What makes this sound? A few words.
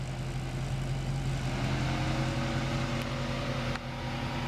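car engine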